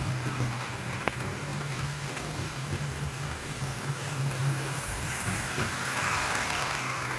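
Model railway train running on its track: a low motor hum that comes and goes under a steady hiss.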